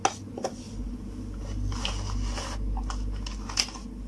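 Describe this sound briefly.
Small plastic toy kitchen pieces being picked up and handled: scattered light plastic clicks, taps and rustles, over a steady low hum.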